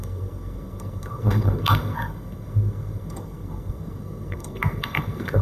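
Computer keyboard typing: scattered, irregular keystrokes, with one sharper click about two seconds in.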